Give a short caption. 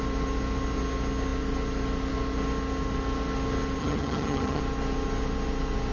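Steady machinery hum, several fixed tones over a low rumble, typical of the background machinery in a ship's workshop.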